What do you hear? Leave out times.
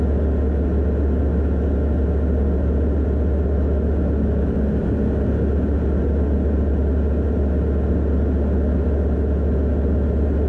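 Steady drone of a Van's RV-12iS light aircraft in cruise: its Rotax 912iS engine and propeller, with rushing airflow, at an even level.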